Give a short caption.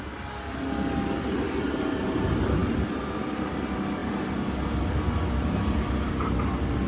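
Off-road vehicle engine running steadily while riding along a dirt road, heard from aboard, with a deep rumble throughout.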